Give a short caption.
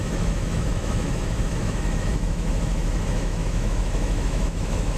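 Helicopter cabin noise.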